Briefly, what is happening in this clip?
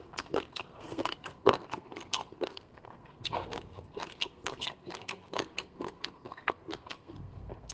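Close-miked mouth noises of a person chewing braised monkfish offal and rice: many wet, crisp clicks and crunches coming at an irregular pace.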